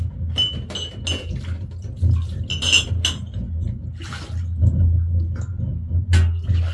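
Dishes being washed by hand in a metal basin: water poured and splashed from a plastic cup, with repeated clinks of metal plates and bowls, and a metal dish ringing briefly twice. A low steady hum runs underneath.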